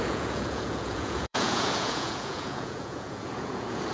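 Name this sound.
ocean waves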